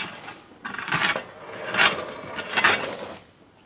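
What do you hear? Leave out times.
A rod scraping and clinking against a rusty sheet of metal while prodding a snake: a busy run of knocks and scrapes.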